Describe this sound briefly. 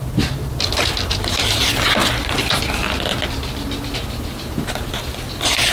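Packaging being handled during an unboxing: paper and plastic wrappers crinkling and rustling in several bursts, with scattered sharp clicks and taps.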